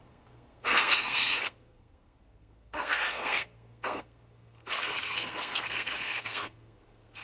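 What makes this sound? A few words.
air blow gun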